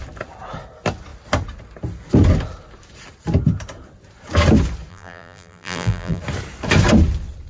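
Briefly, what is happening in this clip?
Irregular knocks and thuds, about a dozen with quiet gaps between them.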